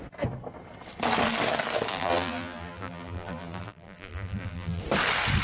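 Car tyre crushing small objects, in short clips joined by abrupt cuts: a loud crunching noise about one and a half seconds in, and another loud crushing noise near the end as a BMW's tyre presses into a pile of water-gel beads.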